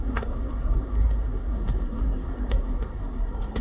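Small plastic clicks and ticks as the screw cap of a NYX Butter Gloss lip gloss tube is twisted open. A sharper double click comes near the end as the applicator wand pulls free.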